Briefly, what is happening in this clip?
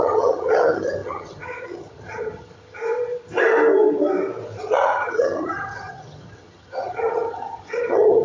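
Dogs in a shelter kennel barking over and over in bursts, with short lulls between volleys, the barks ringing off hard block walls.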